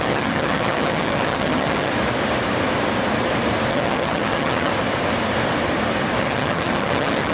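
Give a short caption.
Wide, stepped waterfall pouring over rock ledges: a steady, even rush of falling water, mostly hiss with little deep rumble.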